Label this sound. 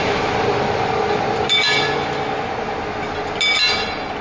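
crossing bell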